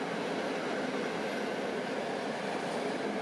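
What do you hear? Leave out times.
PKP Intercity EU160 Griffin electric locomotive pulling out with a passenger train.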